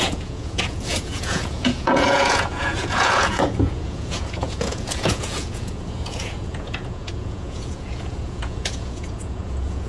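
A wooden board set down on a concrete floor with a knock about one and a half seconds in, then scraped across it twice as it is pushed into place, followed by faint small clicks of handling.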